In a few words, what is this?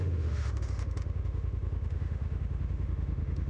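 UTV engine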